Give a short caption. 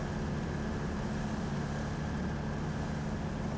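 Can-Am Outlander ATV engine running steadily as the ATV is ridden.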